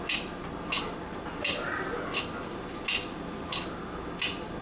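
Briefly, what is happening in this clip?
Distillate dripping from a copper condenser tube into a plastic measuring cup.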